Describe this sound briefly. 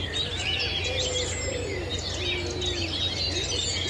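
Dense chorus of many birds chirping and trilling.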